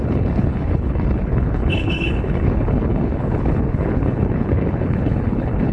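Motorcycle riding at low speed, its engine running under a steady rush of wind on the microphone. A short horn beep sounds once about two seconds in.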